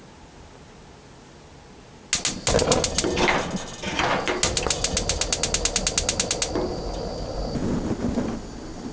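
A slatted window blind being opened: a sharp clatter about two seconds in, then a fast, even run of ratcheting clicks, about eight a second for some two seconds, then quieter rustling.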